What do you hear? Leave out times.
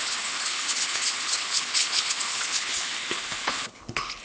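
Shrimp, round zucchini and onion sizzling in butter in a stainless steel frying pan while a spatula stirs them, scraping and clicking against the pan.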